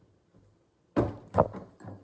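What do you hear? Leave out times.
Knocks and thuds of a small box and other objects being handled and set down on a wooden tabletop.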